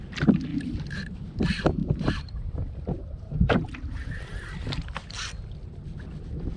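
Water slapping and splashing against a kayak hull in short, irregular hissing splashes, over a steady low rumble of wind on the microphone.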